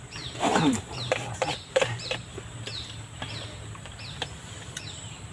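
A bird calling: a series of short high-pitched notes, each falling in pitch, repeated about twice a second for a few seconds.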